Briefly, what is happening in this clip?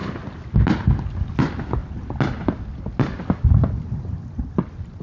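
Aerial fireworks shells bursting: about ten sharp bangs at irregular intervals, each with a rolling echo.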